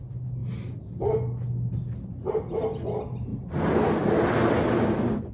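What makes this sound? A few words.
dog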